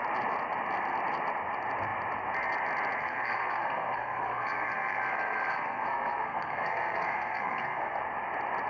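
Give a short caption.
Emergency Alert System signal received on a portable AM radio through heavy static.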